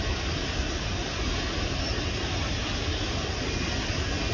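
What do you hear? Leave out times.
Freight train of autorack cars rolling past on the mainline: steady, unbroken noise of the cars and wheels on the rails.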